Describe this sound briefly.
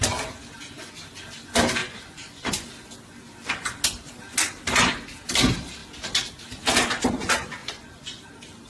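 A cat's claws scrabbling and knocking on a microwave and kitchen cabinet, with rustling as it pulls a green plastic package out of the cabinet.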